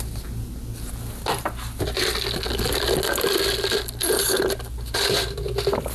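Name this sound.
crinkling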